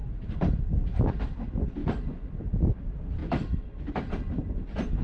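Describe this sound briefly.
Green Line Express passenger coach running on the rails.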